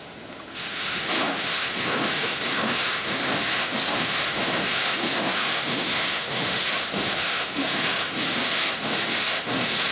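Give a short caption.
Coffee beans being scooped by hand into a woven plastic sack: a dense, continuous rustling shuffle of beans sliding and dropping, with the sack's plastic crinkling and sharper strikes now and then.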